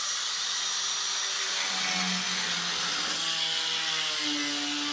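Handheld power tool running loud and steady, with a motor whine that comes in about two seconds in and rises in pitch toward the end.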